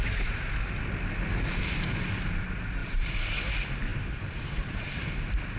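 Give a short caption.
Fishing boat underway: its engine runs with a steady hum under the rush of water along the hull and wind on the microphone.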